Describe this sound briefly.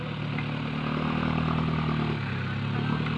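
Off-road 4x4's engine revving hard in about six bursts, each rising and falling in pitch, with lower running in between. It is the vehicle straining to climb out of a muddy rut.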